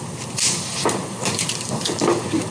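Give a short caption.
Glass lab flasks and thermometers being handled on a tabletop.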